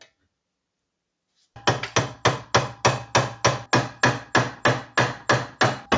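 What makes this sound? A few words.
ratchet screwdriver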